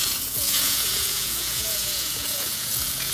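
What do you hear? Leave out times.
Eye fillet steak searing in a hot frying pan, a steady loud sizzle.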